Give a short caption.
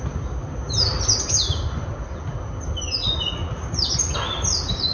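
A small caged songbird singing a long, fast run of high chirps and trills, with only brief pauses.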